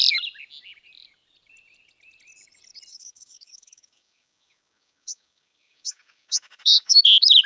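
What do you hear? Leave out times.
Black-headed bunting singing: short phrases of rapid notes.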